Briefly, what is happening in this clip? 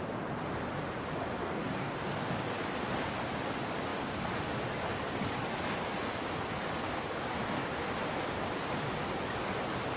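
River rapid rushing.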